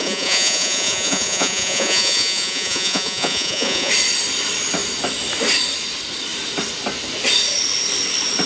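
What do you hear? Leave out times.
Wheels of a passing SBB electric passenger train squealing in several steady high tones.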